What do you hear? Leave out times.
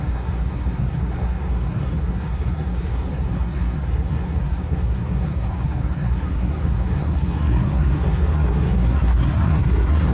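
Heavy diesel truck engine idling steadily with a deep, even hum.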